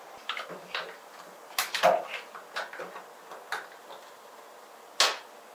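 A scattered series of light clicks and taps from small containers being handled and set down on a stainless-steel kitchen counter, with one sharper click about five seconds in.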